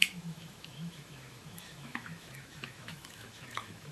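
Eating sounds: a wooden spoon clicking and scraping against a ceramic plate as yogurt and banana are scooped up, with quiet chewing. The sharpest click comes just after the start, over a low hum.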